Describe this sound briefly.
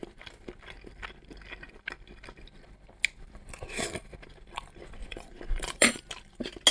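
Close-miked eating: chewing and mouth sounds of sausage and buckwheat, with a metal fork and spoon clinking and scraping on ceramic plates in many short clicks.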